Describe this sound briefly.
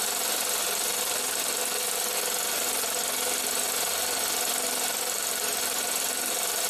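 16mm film projector running: a steady mechanical whir and hiss with constant hums, unchanging throughout.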